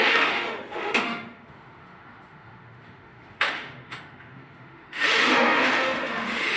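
Manual rail tile cutter's scoring wheel run along a large ceramic tile: a short scraping stroke at the start, a sharp click near the middle, then one long scraping score of about two and a half seconds ending in a sharp knock.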